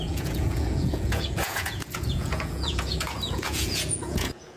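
Wind buffeting a handheld phone microphone outdoors: a steady low rumble with irregular rustles and bumps from handling. It cuts off sharply about four seconds in.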